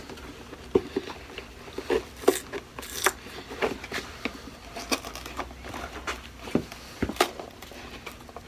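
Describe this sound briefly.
A blade prying and scraping between a boot's fiberboard heel base and leather sole, faint, irregular little scrapes, clicks and tearing as the glue gives and the heel base comes away.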